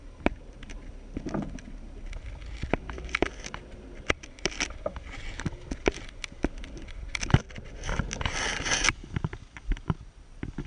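4x4 off-roader crawling through muddy ruts and puddles, its engine a low rumble under frequent irregular knocks and rattles as the vehicle lurches over the rough track. A burst of splashing comes about eight and a half seconds in.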